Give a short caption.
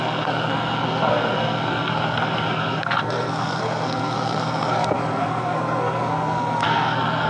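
Fire engine idling steadily, its engine note constant throughout, with scattered sharp clicks.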